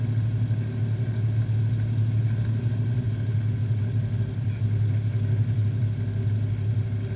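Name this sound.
aircraft engine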